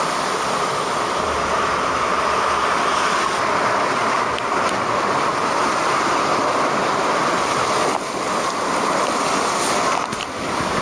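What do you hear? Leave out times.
Water rushing and churning through the channel of a river rapids raft ride, heard from aboard the raft as a loud, steady wash.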